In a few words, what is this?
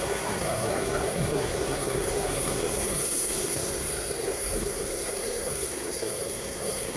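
train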